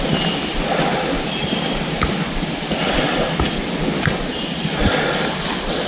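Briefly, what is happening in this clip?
Hikers' footsteps on a forest trail, with a few sharp clicks.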